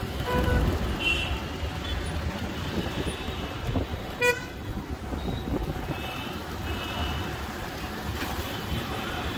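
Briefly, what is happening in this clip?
City traffic heard from a moving two-wheeler: a steady engine and wind rumble, with vehicle horns tooting several times.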